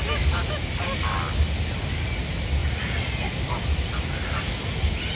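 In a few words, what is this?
flamingo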